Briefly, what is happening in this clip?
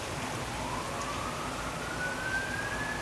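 Heavy rain pouring steadily, with an emergency-vehicle siren wailing through it.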